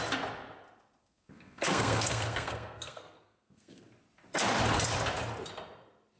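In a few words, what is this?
pull starter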